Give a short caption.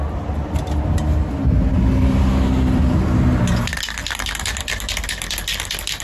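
An aerosol spray-paint can being shaken, its mixing ball rattling inside in fast runs of clicks with short pauses between.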